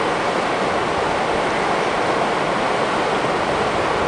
土坂吊橋, Daren Township, Taitung County - Beside the suspension bridge
Beside the suspension bridge, traffic sound, Bird call, Stream sound
Zoom H2n MS+XY
Taitung County, Daren Township, 東68鄉道70號, 13 April 2018, ~14:00